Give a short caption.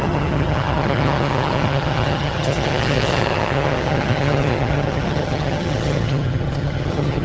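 Steady rush of city traffic and wind heard from a moving bicycle.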